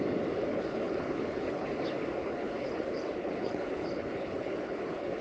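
A steady low outdoor rumble with no clear pitch, with a few faint, short high bird chirps: one about two seconds in, a cluster around three to four seconds, and one near the end.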